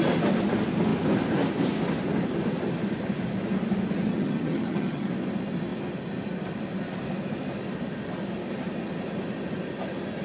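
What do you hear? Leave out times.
Freight train of covered hopper cars rolling past, with steel wheels clacking over the rail joints.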